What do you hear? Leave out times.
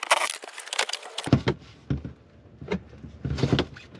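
A Ryobi cordless driver backing out T20 Torx screws from a plastic floor panel, running in short bursts.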